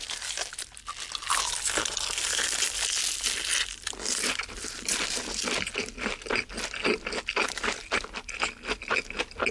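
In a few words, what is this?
eating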